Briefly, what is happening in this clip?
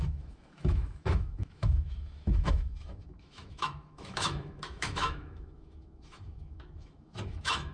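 Repeated hand brushing and scraping strokes on a band sawmill's frame and blade housing, clearing off snow, sawdust and ice.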